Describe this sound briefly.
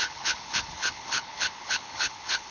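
Nelson SR150 big gun sprinkler running: its drive arm clacks in a steady rhythm as it is knocked in and out of the water stream, over the constant hiss of the jet.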